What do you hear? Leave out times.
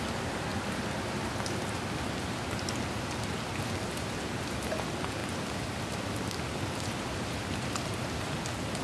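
Steady, even rain-like hiss with faint scattered ticks.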